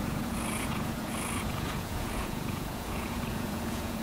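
Domestic cat purring faintly and steadily while being stroked.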